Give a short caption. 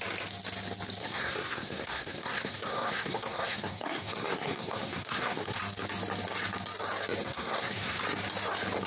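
Chopped garlic frying in hot oil in a stainless-steel karahi.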